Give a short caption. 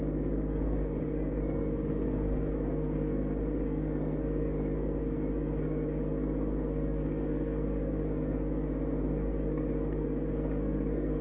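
Kubota B2601 compact tractor's three-cylinder diesel engine idling steadily.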